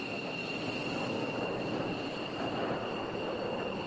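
Twin turbofan engines of an F-15 Eagle fighter jet rolling on the runway at low power: a steady high-pitched whine over a rushing hiss.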